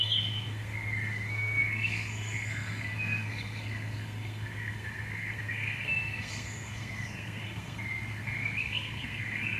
Stadtwald, Essen, Deutschland - essen, amselstrasse, early morning bird scape
Frühmorgens auf einem Balkon. Die Klänge der erwachenden Vögel und im Hintergrund der Klang der naheliegenden Autobahn. Ausschnitt einer längeren Aufnahme freundlicherweise für das Projekt Stadtklang//:: Hörorte zur Verfügung gestellt von Hendrik K.G. Sigl
On a balcony of a private house in the early morning. The sounds oof the awakening birds and the traffic from the nearby highway.
Projekt - Stadtklang//: Hörorte - topographic field recordings and social ambiences
Essen, Germany, 12 July 2013